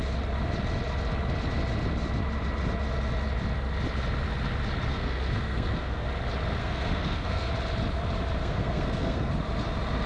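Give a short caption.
A vehicle driving at a steady speed.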